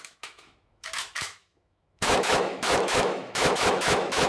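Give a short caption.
AK-pattern rifle fired in rapid strings, each shot trailing a short echo.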